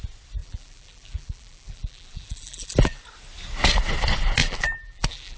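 Dull thumps and rubbing on a camera worn by a Boston Terrier as it moves. From about three and a half seconds in, plastic bubble wrap crinkles, with a few sharp snaps; the loudest single snap comes just before.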